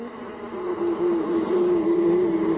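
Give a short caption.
Honeybees buzzing in flight.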